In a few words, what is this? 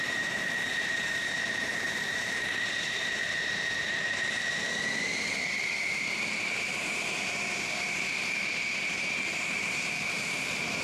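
jet engine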